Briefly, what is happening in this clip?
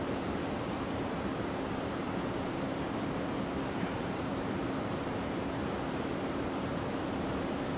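A steady, even rushing noise with a low hum underneath, unchanging throughout.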